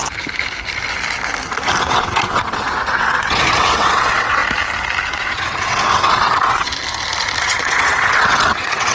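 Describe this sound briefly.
Plastic toy steam locomotive pushed by hand along a rough concrete wall, its wheels and gears whirring and rattling. The whir swells and dips with the pushes.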